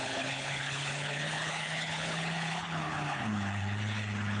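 Off-road race car's engine running hard as the car powers through a muddy corner and drives away. The engine note climbs slightly, then steps down in pitch about three and a half seconds in, over a steady rushing noise.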